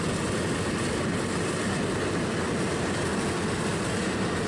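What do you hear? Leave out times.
Yanmar AW82V rice combine harvester running steadily while cutting rice: engine, cutter bar and threshing mechanism together make a dense, even mechanical noise that does not let up.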